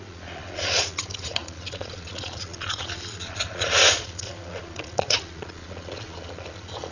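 Close-miked mouth sounds of a person eating fried instant noodles: wet chewing with many small clicks. Two louder slurps or sucks come about a second in and about four seconds in, as noodles are drawn in from chopsticks and a spoon.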